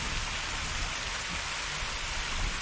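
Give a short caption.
Steady rushing noise of a waterfall, with gusts of wind buffeting the microphone in irregular low rumbles.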